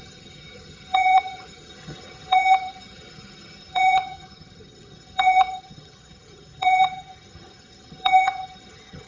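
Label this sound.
patient monitor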